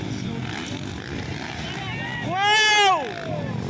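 Motocross dirt bikes running on the track, a steady engine drone, cut across a little past halfway by one loud, drawn-out shouted call from the announcer that rises and falls in pitch.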